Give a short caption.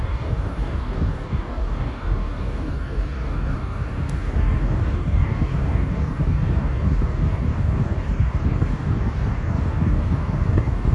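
A car driving on a rain-wet road, heard from inside the cabin: a steady, low rumble of engine and tyres on the pavement.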